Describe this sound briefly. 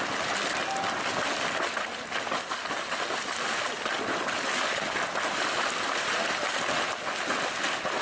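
Bulger's Hole Geyser erupting: hot water splashing and spattering up out of its pool without a break, with many sharper splashes as bursts break the surface.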